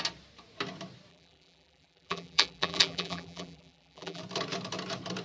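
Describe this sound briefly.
Metal clicking and scraping from a small hand tool worked against the freezer's wire-and-tube condenser, in several short bursts of rapid clicks with pauses between.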